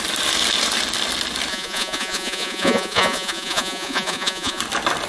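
Eggs frying in margarine in a nonstick pan, a steady crackling sizzle, with a spatula moving in the pan and a brief louder scrape about three seconds in.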